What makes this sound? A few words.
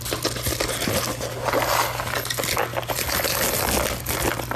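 packaging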